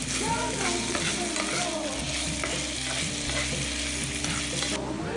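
Diced raw chicken sizzling in hot oil in a frying pan while a spatula stirs and scrapes it around, with one sharp tap of the spatula about halfway through. The sizzle drops away abruptly near the end.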